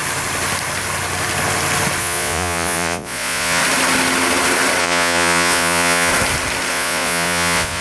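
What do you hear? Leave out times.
Tall garden fountain jet falling back into its basin.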